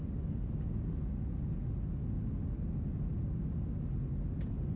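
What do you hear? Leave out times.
Steady low rumble of engine and rushing air inside the cabin of a Boeing 737-800 on final approach, heard from a window seat.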